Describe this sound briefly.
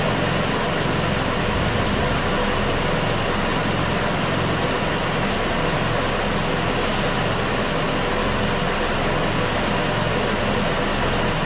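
Toyota RAV4 engine idling steadily under a constant even hiss.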